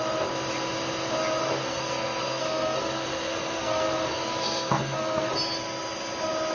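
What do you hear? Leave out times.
CNC lathe running while it drills and turns a metal bar.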